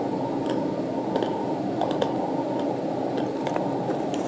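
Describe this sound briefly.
Natural slate being crunched between the teeth, close to a clip-on microphone: scattered sharp crunches over a steady background hiss.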